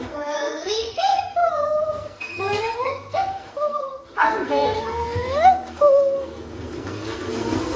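Children's voices making wordless vocal sounds and short calls, with a long rising squeal about five seconds in, then a fainter hiss near the end.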